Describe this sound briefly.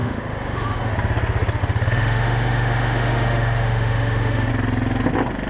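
Honda CRF230F's air-cooled single-cylinder four-stroke engine running on a trail.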